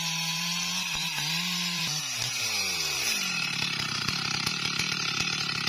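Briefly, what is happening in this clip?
STIHL MS382 two-stroke chainsaw cutting at full throttle into the base of a large tree trunk.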